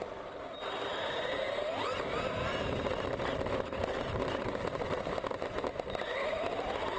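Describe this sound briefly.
Onboard sound of a Traxxas E-Maxx electric RC monster truck driving fast: the electric motors whine, sliding up and down in pitch as the truck speeds up and slows, over a steady rough rumble of the tyres running over grass and hard ground.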